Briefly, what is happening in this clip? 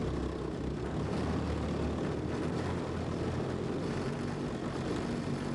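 Tracked infantry fighting vehicle driving on a dirt track: its engine and running gear make a loud, steady din, heard from on top of the hull.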